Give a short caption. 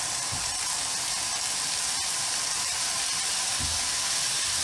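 Minced-meat kebab patties sizzling in a hot ridged grill pan with no added oil.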